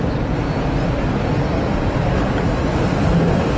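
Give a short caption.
Intermodal freight train of tank containers and trailers on flat wagons approaching and rolling past, its wheels running on the rails.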